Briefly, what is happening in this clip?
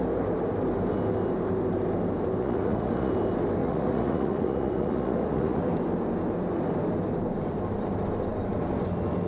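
Optare Solo midibus engine and running noise heard inside the saloon: a steady low hum with light rattles.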